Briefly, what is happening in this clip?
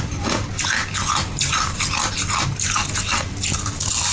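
Crushed ice being bitten and chewed: rapid, continuous crunching and crackling of hard ice chunks.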